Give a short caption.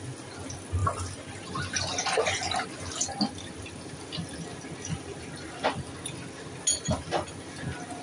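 Kitchen prep sounds: a few short rushes of running water, with scattered light knocks and clinks as glass jars and a spoon of salt are handled.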